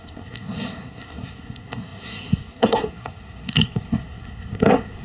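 Scattered small clicks and smacks close to the phone's microphone, with faint breaths between; the two loudest come about two and a half and four and a half seconds in.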